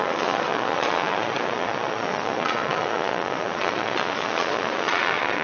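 Ice hockey in play: a steady scraping rush of skates on the ice, broken by several sharp clacks of sticks and puck.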